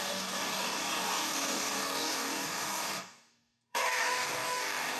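Cordless power tool with a 15 mm socket running steadily as it backs out the skid plate bolts on a Ford Bronco. It fades out about three seconds in and starts again about a second later.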